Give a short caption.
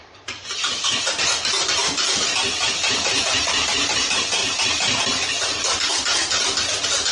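Wire balloon whisk beating thick pastry cream in a stainless steel saucepan, the wires scraping and clinking against the pan. Long spells of fast, continuous whisking are broken by stretches of slower, separate clinks.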